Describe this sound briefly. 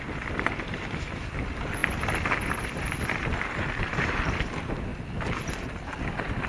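Downhill mountain bike running fast over a rough dirt trail, heard from a camera on the rider: steady tyre and wind noise with constant rattling and knocking from the bike over bumps.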